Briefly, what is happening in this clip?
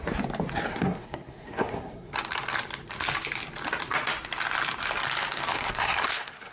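Packing tape on a cardboard box being slit and torn open with the blade of a small titanium key-shaped multi-tool, a blade that is not razor sharp. Scattered clicks and taps on the cardboard, with two longer spells of rasping tearing and scraping.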